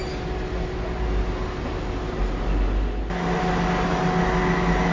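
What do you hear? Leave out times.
Bombardier Primove battery-electric low-floor tram rolling slowly in with a low rumble.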